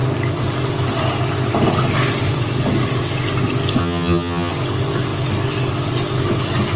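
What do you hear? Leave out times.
Rice turon rolls deep-frying in hot oil: a steady sizzle and bubbling, with a few light knocks of a wooden spatula against the pot as the rolls are stirred. Sugar is melting in the oil and coating the rolls.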